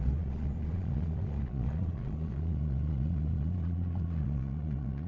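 Mahindra 475 DI tractor's four-cylinder diesel engine running steadily while pulling a loaded trolley of earth along a dirt track.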